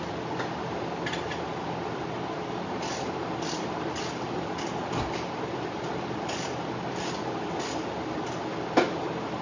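Steady whir of a large drum fan. Over it come irregular, short metallic clicks and taps from hand work on the engine, with one sharper knock near the end.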